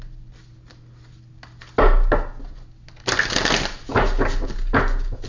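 Hands handling small objects on a table: rustling and crinkling with a few knocks and clicks, the loudest burst about three and a half seconds in.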